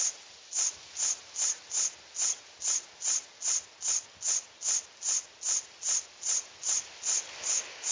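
A steady beat of short, high hissing strokes, speeding up slightly to about two and a half a second, like a shaker or hi-hat build-up in a soundtrack.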